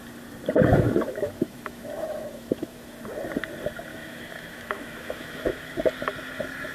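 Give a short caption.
Muffled underwater sound picked up by a camera submerged among snorkelers.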